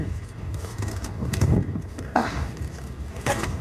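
Scattered scrapes and knocks of a barrel lid's locking ring being worked off by hand, with a few short bits of voice.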